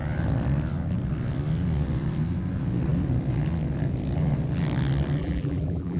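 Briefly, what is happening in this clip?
Several enduro motorcycle engines running at once, revving up and down in a continuous loud drone with a constantly shifting pitch.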